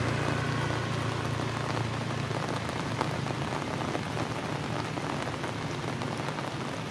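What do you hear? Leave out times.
Steady rain falling: an even hiss flecked with many small drop ticks.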